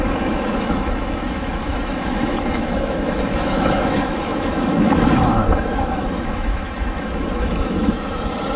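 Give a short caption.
Choppy shallow surf sloshing around a wader's legs, with wind buffeting the microphone.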